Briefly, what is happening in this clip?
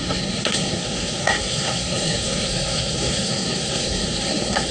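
Chicken gyros sizzling in a frying pan, a steady hiss with a few sharp clicks scattered through it.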